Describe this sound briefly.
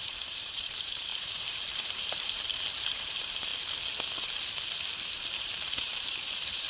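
Chunks of meat sizzling steadily in a skillet over a wood fire, with a few faint pops.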